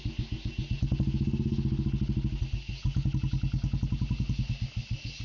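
Motorcycle engine idling with an even pulse of about ten beats a second, revving up briefly about a second in and dropping back to idle a couple of seconds later.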